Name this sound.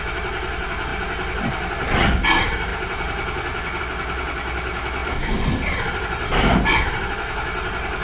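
diesel engine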